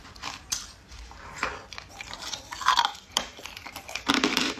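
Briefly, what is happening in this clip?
Hard ice cubes being crunched between the teeth, close to the microphone.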